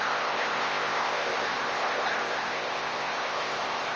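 Fast mountain river rushing over rocky rapids: a steady, unbroken wash of white-water noise.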